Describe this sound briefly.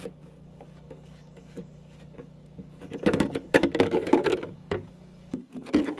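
Water from a hose spray wand hitting the steel deck of a finish mower, over a steady low hum.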